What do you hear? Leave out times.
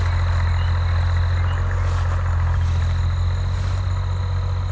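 Open-field ambience.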